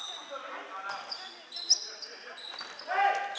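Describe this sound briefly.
Basketball game on an indoor court.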